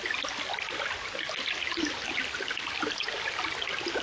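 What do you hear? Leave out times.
Shallow stream running over rocks and boulders, a steady babbling and trickling.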